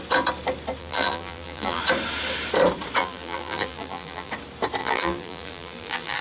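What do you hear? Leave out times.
Irregular metal clinks, taps and scrapes as a rusty exhaust pipe, its flange and a donut gasket are worked up onto the exhaust manifold studs.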